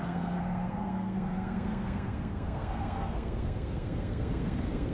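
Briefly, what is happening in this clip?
Drift cars at full throttle on a tight mountain course: an engine held at high revs, its pitch rising and falling with the throttle, over the hiss and squeal of sliding tyres.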